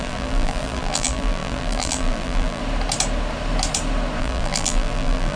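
Computer mouse clicks in quick pairs, about six of them roughly a second apart, as vertices are picked one by one; a steady low hum runs underneath.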